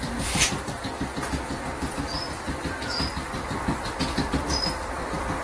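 Silicone tea-light moulds full of wet casting plaster being tapped and jiggled on a glass table: a quick, even run of soft, dull knocks, about five a second. The tapping agitates the plaster to bring trapped air bubbles to the surface.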